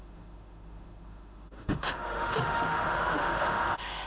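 Semi-truck cab with a low steady idle hum. About two seconds in come a few sharp clicks and knocks of the cab door being opened as someone climbs in, and then a louder steady noise with a faint high tone that cuts off at the end.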